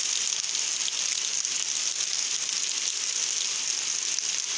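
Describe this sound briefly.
Steady heavy rain falling on puddled ground and tree foliage: a dense, even hiss that holds without a break.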